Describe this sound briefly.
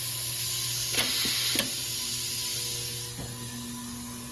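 DTI 5000 automatic screwfeeding and screwdriving system at work.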